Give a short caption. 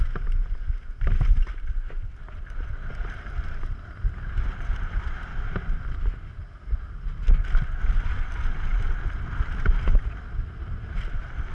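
Wind buffeting the microphone of a bike-mounted action camera as a Yeti SB6c mountain bike rides fast down a dirt trail, with tyre and trail rumble that swells and eases and a few sharp knocks from the bike over bumps and landings.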